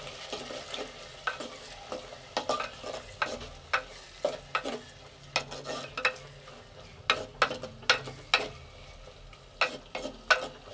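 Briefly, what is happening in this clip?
A spoon stirring and scraping in an earthen clay pot as onion paste fries in hot oil.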